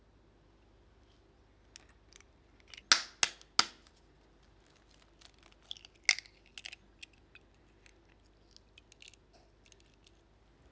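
Eggshells being cracked and handled while separating eggs over a glass bowl: three sharp taps about two and a half seconds in, another sharp click a few seconds later, then light scattered clicks and crackles of shell.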